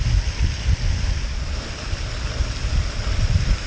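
Wind buffeting the microphone in uneven gusts, over a steady hiss of splashing water from a pond fountain.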